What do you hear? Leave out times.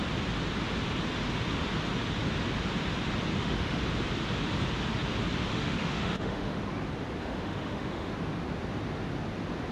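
A fast-flowing river rushing in a loud, steady hiss, with a few faint knocks.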